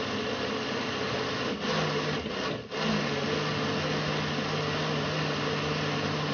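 Countertop blender running, pureeing soaked red lentils in their soaking water into a thick batter. The sound dips briefly twice, around one and a half and two and a half seconds in, then runs steadily.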